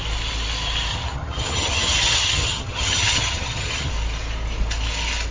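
Cord running through the pulleys and cord lock of a cheap ceiling-mounted bike hoist as it is pulled to lift a bicycle. It makes a rasping, ratchety whir in a few long pulls with short breaks between them.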